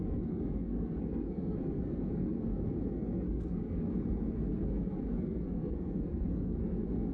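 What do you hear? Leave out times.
Steady cabin noise of a Boeing 737-800 taxiing: a low rumble from its CFM56 engines at taxi power and the rolling airframe, heard inside the cabin.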